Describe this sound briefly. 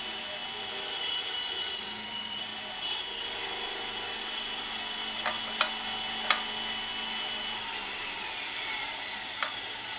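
Benchtop band saw running and cutting through small plywood pieces, a steady machine hum under the hiss of the blade in the wood.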